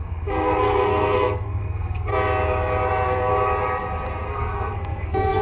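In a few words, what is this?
train horn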